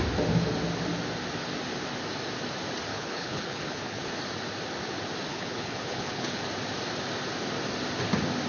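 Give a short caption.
Plastic injection moulding machine running.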